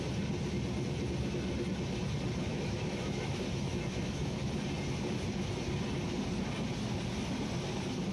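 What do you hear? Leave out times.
Steady running noise of an express train of LHB coaches moving at speed.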